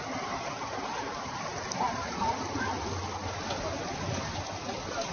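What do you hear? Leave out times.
Racing bullock carts with their riders.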